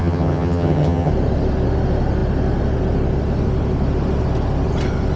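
Steady drone of a Mercedes-Benz Actros truck's engine and road noise, heard inside the cab while cruising at motorway speed.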